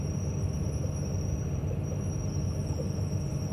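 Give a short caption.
Hydraulic excavator's diesel engine idling steadily while the raised bucket hangs still.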